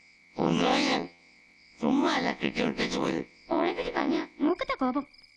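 Crickets chirring steadily as a high, unbroken background tone, with bursts of dialogue over it about half a second in, around two and a half seconds in, and in the second half.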